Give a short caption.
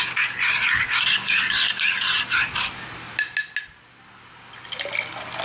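Drink being made in a glass bottle.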